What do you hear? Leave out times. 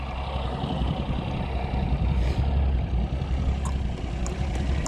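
Bass boat's outboard motor running on the water: a steady low rumble under wind and water noise.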